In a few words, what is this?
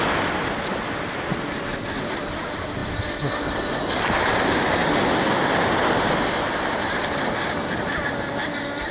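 ocean waves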